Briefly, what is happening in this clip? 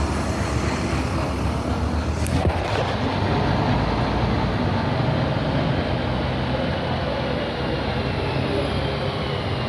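Class 195 diesel multiple unit pulling away. Its underfloor diesel engines run steadily with whines gliding up in pitch as it gathers speed.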